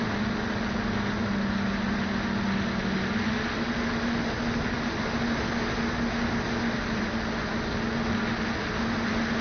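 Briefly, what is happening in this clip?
DJI Flame Wheel 450 quadcopter's electric motors and propellers running in flight, heard from its onboard camera: a steady hum over a rushing hiss, its pitch shifting a little now and then as the throttle changes.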